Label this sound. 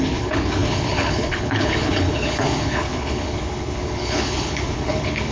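spoon and pot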